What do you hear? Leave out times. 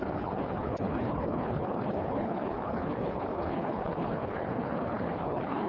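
Steady wind rushing over the camera's microphone during a tandem parachute descent under an open canopy.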